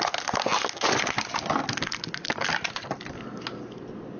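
Clear plastic blister pack of a Hot Wheels car being crushed and pulled open by hand: a rapid run of crackling and crinkling that dies away after about three seconds.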